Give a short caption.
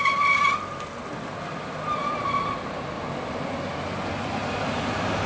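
Car driving slowly over cobblestones.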